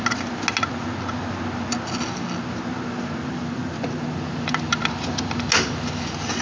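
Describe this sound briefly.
Light clicks and scrapes of a SATA data cable's plastic connector being handled and fitted at a drive.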